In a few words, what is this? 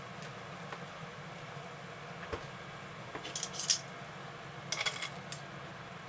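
kitchen tongs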